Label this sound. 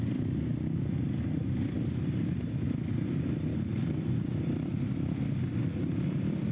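motorcycle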